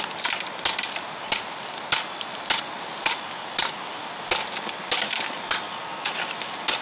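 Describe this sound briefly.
Garden hoe chopping into stony soil.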